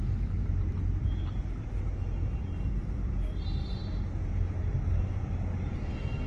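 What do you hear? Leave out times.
Steady low rumble of outdoor background noise, with faint, short high chirps now and then.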